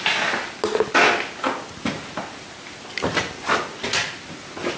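Footsteps on a concrete basement floor, about two to three a second, with two sharp knocks about a second in.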